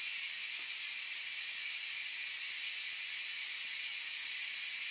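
Ninja Foodi pressure cooker venting steam through its pressure-release valve: a loud, steady high hiss. The pressure is being let off after pressure cooking, before the lid can be opened.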